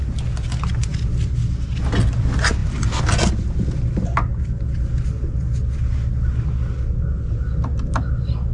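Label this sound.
electrical tester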